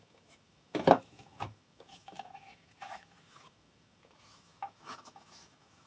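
Mostly near silence, with a few soft knocks and rustles as clear plastic die-cutting plates and card are handled on a cutting mat; the loudest is a double knock about half a second in, with fainter ticks later.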